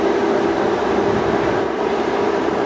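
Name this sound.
freight train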